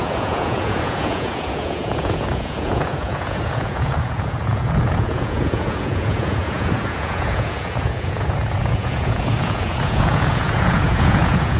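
Gulf of Mexico surf breaking and washing up over sand, a continuous rush of foamy water that swells a little near the end. Wind rumbles on the microphone.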